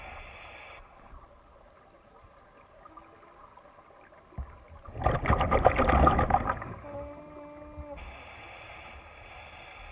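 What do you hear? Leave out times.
Scuba diver breathing through a regulator underwater.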